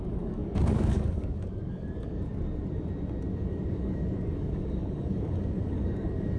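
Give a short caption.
Boeing 767-300 flight-deck noise through touchdown and landing rollout.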